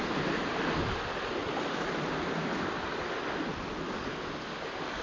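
Sea swell washing and breaking against the rocks in a steady rush of surf, with wind blowing across the microphone.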